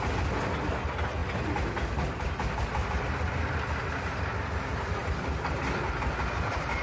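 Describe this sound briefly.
Engine of a small three-wheeled dump truck running steadily with a fast rhythmic clatter as it drives slowly.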